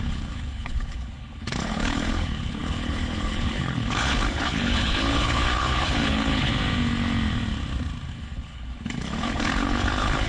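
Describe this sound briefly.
Yamaha 450 four-stroke motocross bike engine revving hard and backing off again and again while being ridden. Its pitch rises and falls with each burst of throttle, with brief lulls a few times. Wind and rumble on the helmet-mounted microphone sit underneath.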